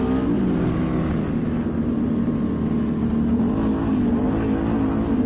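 ATV engine running hard on a gravel road, heard from the rider's own quad, with its CVT-driven note dipping once and picking back up, then running steady.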